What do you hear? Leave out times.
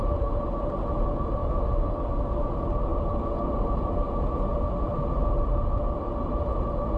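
Kepler e-bike's electric motor whining steadily at around 30 mph, with heavy wind rumble on the microphone.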